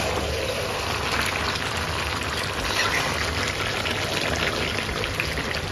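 Water running and splashing steadily.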